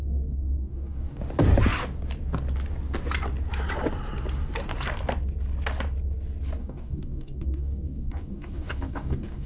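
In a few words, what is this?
pen writing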